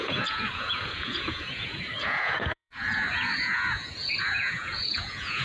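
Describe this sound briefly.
Many short bird calls and chirps overlapping outdoors.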